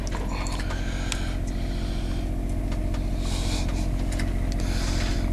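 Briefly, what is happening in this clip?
A steady low mechanical hum with a throbbing pulse, growing slightly louder, like a motor running. Over it come a few light computer keyboard clicks and two brief soft rustles.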